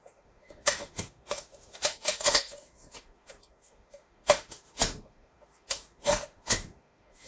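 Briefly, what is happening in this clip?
X-Acto knife blade cutting around a thin aluminium soda can, the metal giving irregular sharp clicks and crackles in small clusters with short pauses between.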